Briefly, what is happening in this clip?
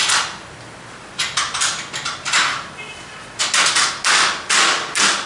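Irregular sharp knocks of aluminium frame profiles being tapped and pressed together at the corners, as the joints of a fixed-frame projection screen are seated.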